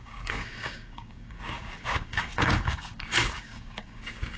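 Scissors cutting into a card-and-plastic stamp package, which is then pulled open by hand: light rustling and tearing with two louder sharp sounds a little past halfway.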